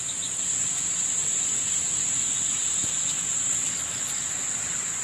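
Steady, high-pitched chorus of insects trilling without a break, with a single faint click about three seconds in.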